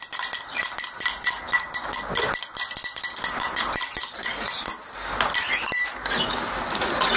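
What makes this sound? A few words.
spoon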